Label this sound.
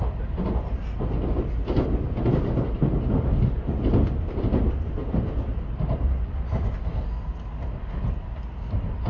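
train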